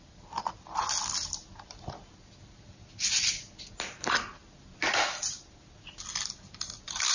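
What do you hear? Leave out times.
Plastic packaging being handled and opened by hand: irregular short bursts of rustling, tearing and clicking.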